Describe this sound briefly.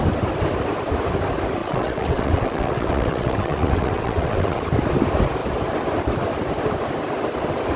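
Steady rushing noise with uneven low gusts, like moving air buffeting the microphone.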